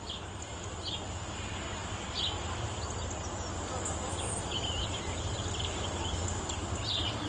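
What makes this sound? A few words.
birds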